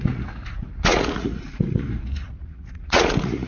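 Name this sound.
rifle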